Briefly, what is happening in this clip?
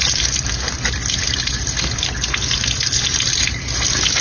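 Hose water jetting out of a row of small cooling-water intake holes on an OMC Cobra sterndrive's lower unit and splattering, with many small drips and ticks over the steady spray. The intake is being flushed to clear out sand and small rocks that caused the engine to overheat.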